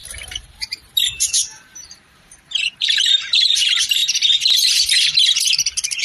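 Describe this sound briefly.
A caged flock of budgerigars chattering and chirping nonstop, a dense, high-pitched warbling mix of many birds at once.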